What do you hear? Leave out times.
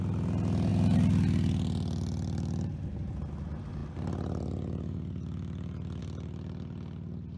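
2008 Harley-Davidson Nightster 1200's V-twin through a Vance & Hines Blackout 2-into-1 exhaust.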